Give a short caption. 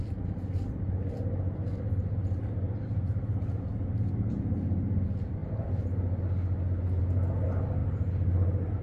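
Distant road traffic: a steady low rumble that swells and eases slightly.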